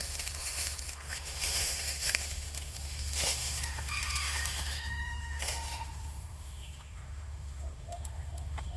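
Rooster crowing, faint, with a few sharp clicks and a steady low rumble underneath.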